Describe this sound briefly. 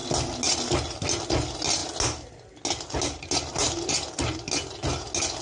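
Peanuts being stirred while roasting in a kadhai.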